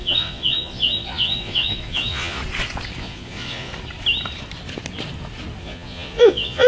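Young dogs at play: two short yelps falling in pitch about six seconds in, then a louder, harsher yelp just before the end. Behind them a bird chirps over and over, about three short high calls a second.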